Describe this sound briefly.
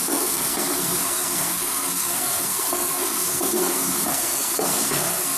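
Chopped onion, tomato, green chilli, garlic and cashews sizzling steadily in hot oil in a non-stick kadai.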